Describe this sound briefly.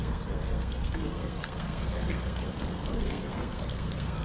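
Water lapping and splashing against the hull of a fishing boat, over a steady low rumble.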